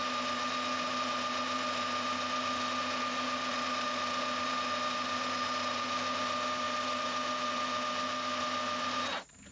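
Metal lathe running with its chuck and aluminium workpiece spinning, a steady mechanical whine over a running noise; it cuts off suddenly near the end.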